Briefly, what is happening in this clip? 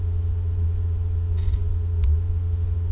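Steady low electrical mains hum with a ladder of overtones, loudest throughout, with scattered computer mouse clicks over it.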